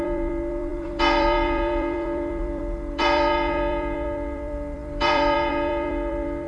Duclair, France - Duclair bells
Short recording of the Duclair bells ringing ten.